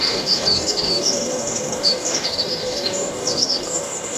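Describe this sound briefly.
Small birds chirping and trilling.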